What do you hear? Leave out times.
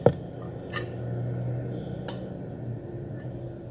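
Fork and ceramic plate clinking and tapping while a cheesy omelette is handled.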